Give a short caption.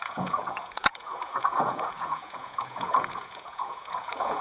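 Muffled water rushing and gurgling past a GoPro Hero 3's waterproof housing underwater, crossed by frequent sharp clicks and knocks.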